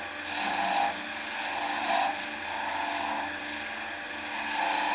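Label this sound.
wood lathe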